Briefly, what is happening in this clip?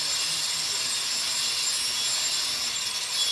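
Handheld power grinder with a masonry blade cutting into a precast concrete post: a steady, high grinding whine with a hiss of abrasive cutting.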